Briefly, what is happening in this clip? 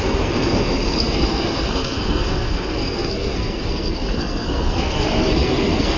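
Steady wind noise on the microphone and water washing against the shore, with a faint steady high tone over it.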